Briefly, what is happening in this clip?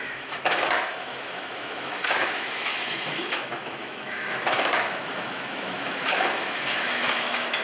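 HP LaserJet M436nda A3 copier running a two-sided copy job. Its duplex automatic document feeder and print engine make a steady mechanical whir.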